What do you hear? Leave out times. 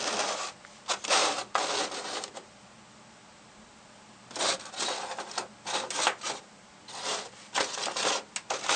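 Folding camping-stove wind shield of thin hinged metal panels being handled and unfolded on a wooden tabletop: repeated metallic clinks and rattles of the panels and their hinges.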